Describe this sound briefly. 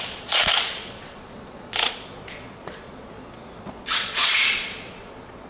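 Short clicks and handling noise as a Ryobi HP cordless ratchet is fitted onto the bolt of a torque tester. There are five brief bursts.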